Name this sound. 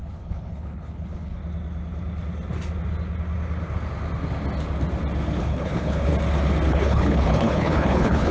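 locomotive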